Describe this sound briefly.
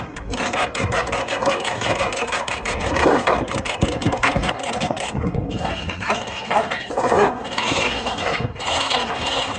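Steady low engine and road noise heard inside the cab of a truck towing a loaded trailer.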